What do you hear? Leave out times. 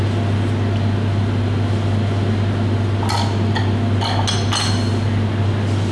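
Scattered light clinks and taps of kitchen utensils against metal containers as skewered frozen gazpacho spheres are dipped into a metal cup of glaze and set down, over a steady low hum.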